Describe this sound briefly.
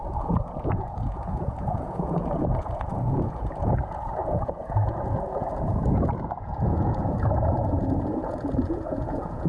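Muffled underwater sound picked up by a GoPro action camera in its waterproof housing: a low rush of moving water with scattered knocks and clicks as the camera is moved through the water.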